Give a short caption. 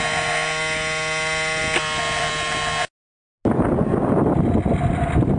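Radio-controlled model boat's motor running steadily, a thin even whine over a loud hiss of wind and water.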